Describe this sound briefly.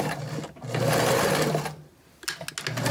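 Electric sewing machine stitching fabric over elastic in three short runs, stopping and starting again.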